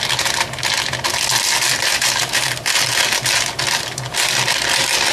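Thin plastic bag crinkling with many small crackles as hands squeeze and rub it to empty powder into a bowl.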